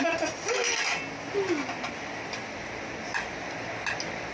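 A few light, sharp clicks of a fork and spoon against a serving dish and plate over a faint steady room hiss. A short burst of voice or laughter comes right at the start.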